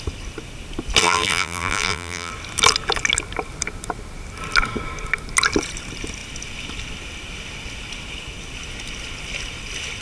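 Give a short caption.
Sea water sloshing and gurgling around a camera held at the waterline in waves, muffled while it is under the surface. Sudden splashes break through several times.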